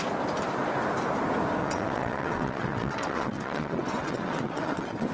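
Arriving jet airliner's engine noise, a steady loud rush with no clear pitch, with scattered short clicks over it.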